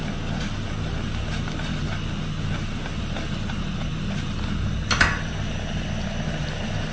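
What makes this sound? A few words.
cooking pot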